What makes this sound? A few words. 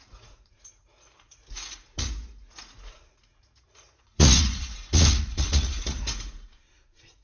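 barbell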